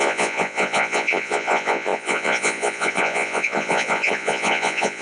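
Steam locomotive chuffing at a fast, even rhythm, about six beats a second.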